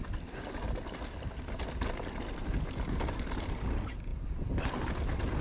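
Wind buffeting the camera microphone over the rattle and clatter of mountain bike tyres and frame on a rough dirt trail at speed. About four seconds in, the clatter briefly drops out while the low wind rumble carries on.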